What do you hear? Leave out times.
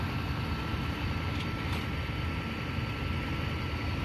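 Tow truck engine running with a steady rumble.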